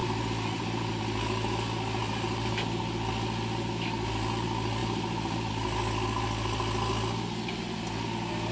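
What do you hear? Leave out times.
Diesel engines of a JCB 3DX backhoe loader and a farm tractor running steadily, the engine note shifting in steps as the backhoe digs and loads soil into the trailer.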